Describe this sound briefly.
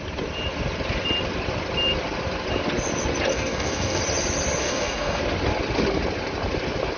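A forklift's engine running steadily as it sets a crate into a pickup bed.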